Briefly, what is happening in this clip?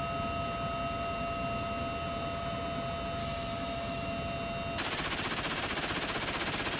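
Helicopter cabin noise with a steady turbine and gearbox whine.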